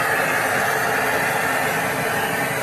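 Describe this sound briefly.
Handheld gas torch burning with a steady hiss while its flame heats an old soldered copper pipe joint to melt out the remaining solder; the tone of the hiss slowly shifts as the torch moves.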